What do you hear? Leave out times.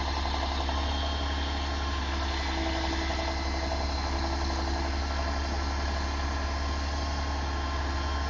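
Liebherr mobile crane's diesel engine running steadily with a deep, even hum.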